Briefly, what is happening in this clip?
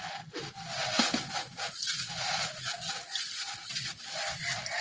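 Dry, crumbly red dirt being squeezed and crushed by hand, a dense run of gritty crackling and crunching over a low steady hum.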